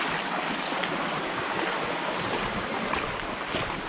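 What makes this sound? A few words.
wading footsteps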